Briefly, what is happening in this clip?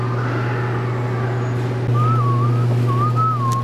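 A person whistling a short tune in wavering phrases.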